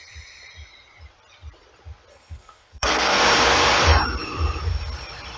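A sudden loud rushing noise, like a whoosh or roar, starts about two and a half seconds in, holds for about a second and then dies down. Under it runs a faint even beat of low thumps, about two a second.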